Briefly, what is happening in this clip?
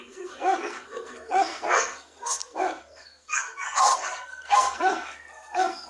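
Dogs barking and yipping almost without pause, many short barks following close on one another and overlapping.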